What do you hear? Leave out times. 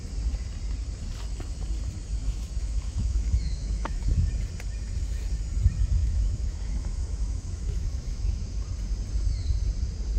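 Forest ambience: a steady high drone of insects over a low rumble.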